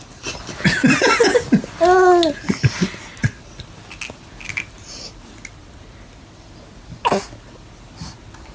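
A baby's excited vocalizing: a burst of shrieks and squeals about half a second in, then one drawn-out squeal that rises and falls in pitch. Another short squeal comes near the end.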